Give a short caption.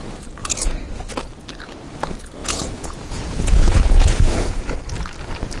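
A person crunching and chewing a crunchy snack close to the microphone, in many small crackles.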